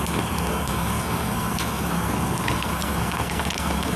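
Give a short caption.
String beans and chicken frying in soy sauce in a non-stick pan.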